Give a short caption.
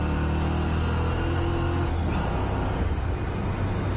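Ford 351 Windsor V8 with an X303 camshaft, heard from inside the car's cabin, running hard on an acceleration pull in a 1983 Mustang.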